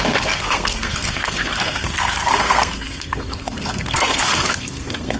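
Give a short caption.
Water splashing and sloshing in repeated irregular bursts as a whole plucked raw chicken is rubbed and rinsed by hand in a shallow stream, over the steady trickle of the stream.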